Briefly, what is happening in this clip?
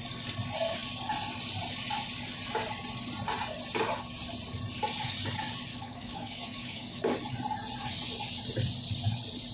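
Pork pieces frying in hot oil in a nonstick frying pan.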